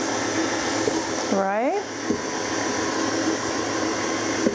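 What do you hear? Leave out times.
Electric stand mixer running steadily at one speed as it mixes a butter and egg-white cookie batter.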